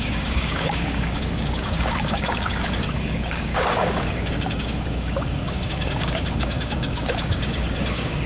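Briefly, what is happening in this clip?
Natural river ambience: a chorus of high, rapidly pulsing trills from calling wildlife goes on throughout over a steady low hum.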